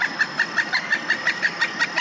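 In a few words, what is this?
animal calls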